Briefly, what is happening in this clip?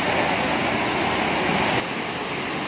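A waterfall: a steady rush of falling water.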